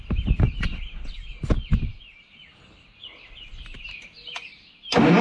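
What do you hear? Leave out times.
A few clicks and knocks with birds chirping.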